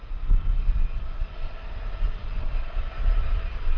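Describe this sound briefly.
Learjet 75 business jet taxiing, its twin Honeywell TFE731 turbofans giving a steady whine at low power, with heavy wind buffeting on the microphone.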